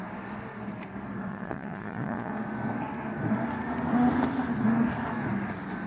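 Distant boat engine, a Mercedes OM606 straight-six turbodiesel with a Holset HX60 turbo, running under power and growing louder as the boat comes on.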